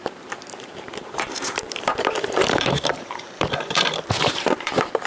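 A cardboard pizza box and its crust being handled: an irregular run of crackles and crunches, densest about two and a half seconds in and stopping shortly before the end.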